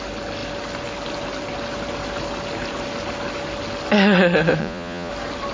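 A short voice sound with a wavering pitch, about three and a half seconds in and lasting about half a second. Under it runs a steady hiss with a faint steady hum.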